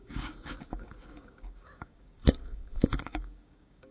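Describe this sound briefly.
Mountain bike rolling to a stop on a rough asphalt lane.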